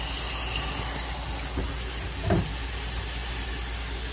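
Tap water running steadily onto lettuce, red onion and tomatoes in a colander, with a single knock about halfway through.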